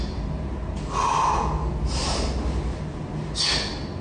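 Forceful breathing of a kettlebell lifter under exertion: short, sharp breaths, a heavier one about a second in and a quick hissing one near the end.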